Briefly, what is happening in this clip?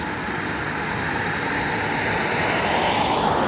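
TGV high-speed trains rolling along the tracks.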